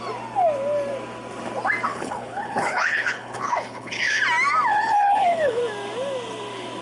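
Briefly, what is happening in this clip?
Young children squealing and laughing as they play, in a string of high, sliding shrieks and short yelps with brief pauses between them, over a steady low hum.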